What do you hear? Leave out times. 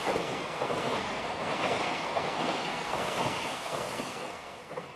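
JR Freight EF210 electric locomotive hauling a long container train past at speed.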